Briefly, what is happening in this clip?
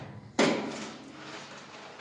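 Irregular clicks and knocks of hands fitting wires and crimp terminals onto the terminal bar of a metal electrical panel.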